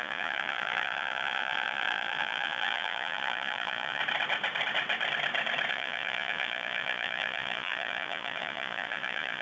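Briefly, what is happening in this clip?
White stork bill-clattering.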